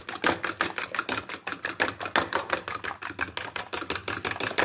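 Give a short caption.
Eggs being beaten with a fork in a bowl.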